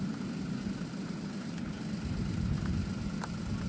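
A pack of LO206 and clone racing karts, small single-cylinder four-stroke engines, running together on track at a distance, heard as a steady low engine drone.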